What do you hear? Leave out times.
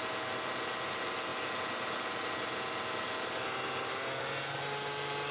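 Bacharach injection pump test stand running a VE rotary diesel injection pump that sprays through large test nozzles: a steady mechanical whine with several tones.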